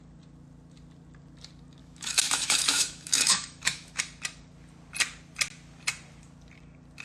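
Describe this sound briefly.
Cocktail being strained from a metal shaker onto ice in a tall glass, a quiet pour over a steady low hum.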